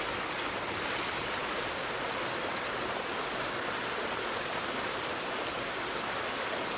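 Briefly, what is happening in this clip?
Bacon strips sizzling on a grill grate over charcoal: a steady hiss.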